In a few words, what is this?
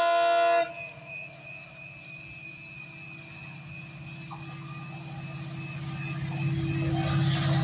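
diesel locomotive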